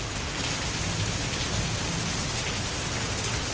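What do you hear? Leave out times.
Steady rain sound, an even hiss with no let-up.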